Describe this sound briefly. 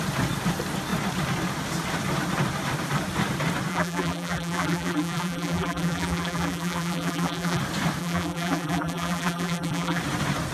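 Syntron SyntroFlo vibrating feeder pan shaking crushed rock over its lip into a crusher's feed hopper: a steady low machine hum under a continuous clatter of tumbling stones.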